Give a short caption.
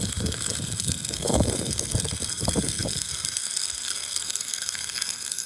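Stick welding arc from a 3/32 7014 electrode run on DCEN, burning as a steady, dense crackling hiss while a horizontal bead is laid.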